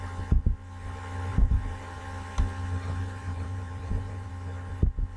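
Steady electrical hum from the recording setup, with a handful of dull low thumps at irregular intervals.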